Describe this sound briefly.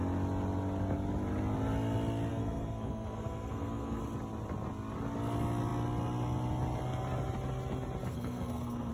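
Honda Magna VF750C's V4 engine running under way, its pitch rising and falling several times as the throttle is opened and eased off, over a steady rumble of road and wind noise.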